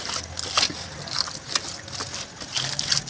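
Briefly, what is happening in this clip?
Wet mud plaster being scraped and smoothed over brickwork with a small trowel and bare hand: gritty scraping and smearing with scattered sharp clicks.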